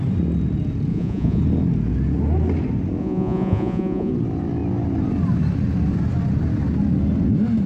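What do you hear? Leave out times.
Several heavy sport motorcycles idling, their riders blipping the throttles so the engine note repeatedly rises and falls, with a couple of longer revs.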